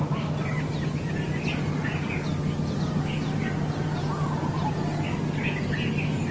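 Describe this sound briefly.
Several small birds chirping and calling on and off, over a steady low hum.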